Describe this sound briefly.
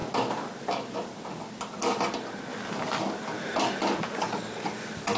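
Scattered sharp clicks and taps of a screwdriver and fingers working the screws and motherboard inside a Vizio LCD TV's sheet-metal chassis. There are about six.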